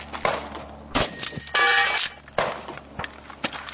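Shotgun fired at a match stage: sharp reports with a ringing metallic clang between them and smaller clacks and knocks around them, ending with the gun being set down on a table.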